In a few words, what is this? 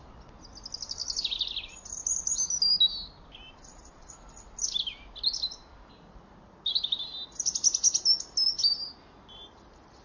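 songbird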